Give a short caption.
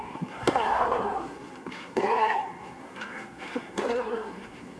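Tennis rally on a clay court.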